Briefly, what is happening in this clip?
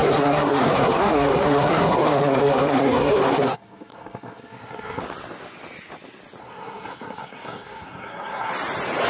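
F/A-18 Hornet jet engines running at high power on a carrier flight deck.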